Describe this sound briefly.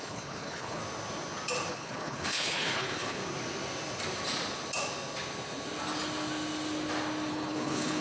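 Factory assembly-line noise: a steady background of machinery sound broken by a few sharp clicks or knocks.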